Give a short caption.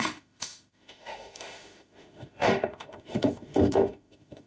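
Handling noise from an Echo Show 5 smart display being moved about on a wooden table: a series of knocks and thunks.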